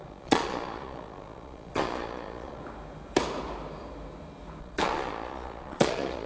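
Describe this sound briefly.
Tennis balls being hit back and forth in a rally.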